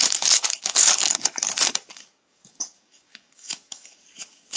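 Foil wrapper of a trading card pack crinkling and tearing as it is pulled off the cards, stopping about two seconds in. After that come a few faint ticks as the cards are thumbed through.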